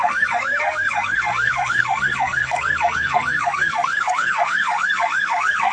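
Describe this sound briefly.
A siren sounding in fast yelp mode: a rapid, evenly repeating rise-and-fall wail.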